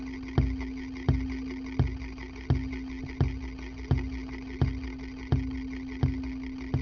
wobbly pot, Riga, Latvia - boiling water with a wobbly pot
boiling water with a wobbly pot